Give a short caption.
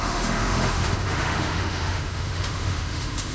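Scraping and handling of tools and pipe fittings over a steady low rumble.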